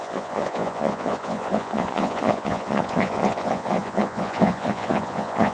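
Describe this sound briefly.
Dozens of guinea pigs calling in rapid, pulsing chatters as leafy greens are tipped out for them, with the rustle of vegetables falling from a basket.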